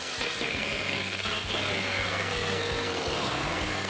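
Homelite chainsaw running and cutting into a white silhouette target board, its pitch dipping as the chain bites into the cut.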